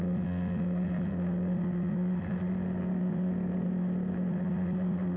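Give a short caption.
Pressure-washer spray through a turbo (rotating) nozzle hitting terracotta roof tiles: a loud, steady buzzing hum over hissing water.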